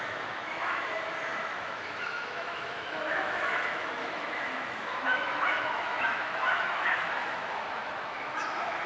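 Dogs barking over a background of crowd chatter, with a run of several sharper barks a little past the middle.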